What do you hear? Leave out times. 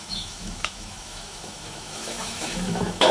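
Steel ladle scraping and clinking against a metal cooking pot as boiled urad dal is tipped into hot fried masala and stirred in, over a low sizzle.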